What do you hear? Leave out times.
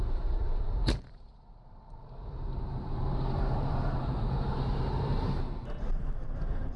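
Steady road noise and low rumble inside a moving car.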